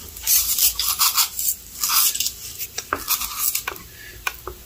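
Fingers handling a small N scale model locomotive: faint rubbing and scratching, then a few small clicks from about three seconds in.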